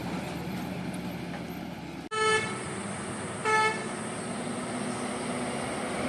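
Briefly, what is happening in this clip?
Truck horn sounding two loud long blasts.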